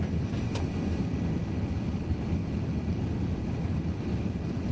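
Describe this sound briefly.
Steady, loud jet engine and airflow noise heard inside the cabin of an Airbus A380-800 as it lifts off and climbs.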